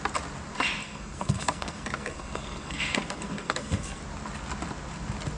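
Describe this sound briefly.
Plastic bag and plastic container rustling and crinkling as small fruits are handled and packed, with scattered light clicks and knocks, over a steady low hum.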